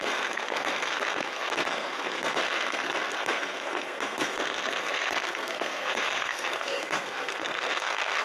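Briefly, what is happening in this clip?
Fireworks display: aerial shells bursting with many sharp pops over a steady crackle.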